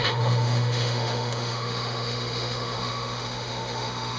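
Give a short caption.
Drill press motor running with a steady hum, its spinning abrasive pad grinding swirl marks into a metal dashboard insert.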